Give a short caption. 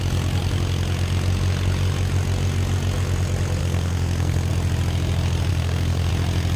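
New Holland diesel tractor engine.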